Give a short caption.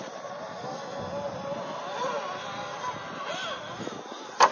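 Electric motor and geared drivetrain of a 1/10-scale RC rock crawler whining as it climbs rocks, the pitch rising and falling with the throttle.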